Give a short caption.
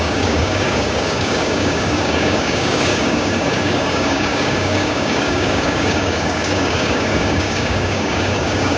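Metal-turning lathe running under cut, its tool shaving long curling chips off a large spinning workpiece: a steady mechanical clatter over a low drive hum.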